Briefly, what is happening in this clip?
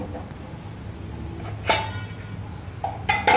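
Metal spoons scraping and knocking against aluminium cooking pots as cooked rice and beef masala are spooned in layers.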